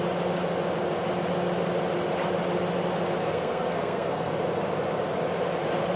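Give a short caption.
ST44 (M62) diesel locomotive's two-stroke V12 engine idling steadily, with a slow, even pulsing hum.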